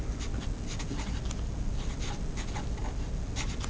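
Sharpie permanent marker writing on paper: quick, irregular strokes of felt tip on the sheet, over a steady low hum.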